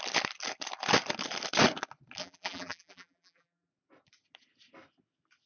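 Foil trading-card pack wrapper being torn open and crinkled, loud and crackly for about two seconds. Fainter rustling and light ticks follow as the cards are handled.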